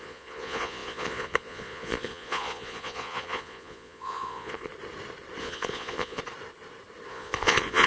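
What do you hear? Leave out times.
Irregular splashing and rustling as a large hooked steelhead is played at the surface and brought toward a landing net, with clothing brushing against the body-worn camera in bursts.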